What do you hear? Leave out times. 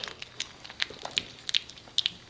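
Nearly three-week-old cocker spaniel puppies eating wet gruel from a plate: a run of small, irregular wet smacking and lapping clicks.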